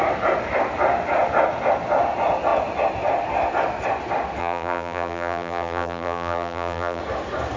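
Vintage standard-gauge tinplate toy train, a steam locomotive hauling freight cars, running past on three-rail track: a steady running noise with an even clickety-clack of about three beats a second, easing off after about five seconds as the train moves on.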